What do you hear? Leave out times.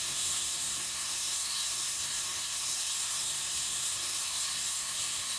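Hitachi cordless drill spinning a wool buffing pad with rubbing compound against a guitar pickguard: a steady motor whine with a constant hiss.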